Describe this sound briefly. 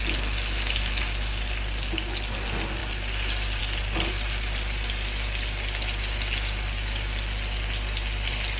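Marinated paneer cubes frying in hot oil in a nonstick frying pan, a steady sizzle, with a few faint clicks of metal tongs as the pieces are turned over.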